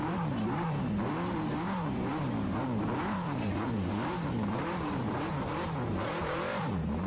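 Sport motorcycle engine revved again and again, its pitch rising and falling in quick throttle blips a little more than once a second.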